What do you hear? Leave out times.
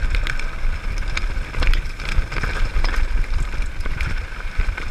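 Mountain bike rolling fast down a loose gravel track, with the rattle and knocks of the bike over stones and a steady rumble of wind on the camera microphone.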